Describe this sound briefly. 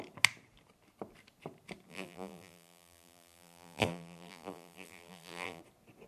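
Small screwdriver tightening the fire selector screw on an SSR63 airsoft rifle's lower: scattered light clicks and scrapes of the tool and parts.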